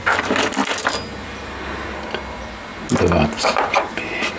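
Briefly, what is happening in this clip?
Small metal enamel pin badges clinking and rattling against each other as they are handled, in two short bursts.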